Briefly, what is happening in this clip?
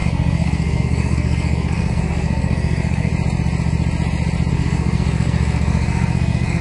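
Small engine running at a steady speed, powering a sugar cane mill as cane is fed through its rollers.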